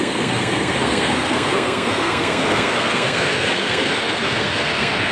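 Canal water rushing and churning as it pours through the outlets of a canal fall (jhal), a loud, steady rush of turbulent water.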